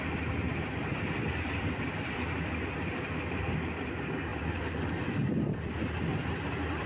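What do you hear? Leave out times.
Preet 987 combine harvester running with a steady mechanical drone while its unloading auger pours threshed wheat grain into a trailer.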